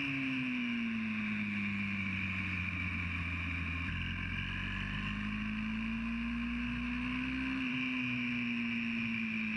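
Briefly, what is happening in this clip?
Single-cylinder four-stroke 125cc pit bike engine running hard.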